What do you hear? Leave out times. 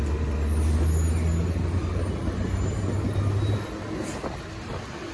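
Heavy traffic at close range: the low engine drone of a bus and container trucks, with wind buffeting a helmet-mounted phone.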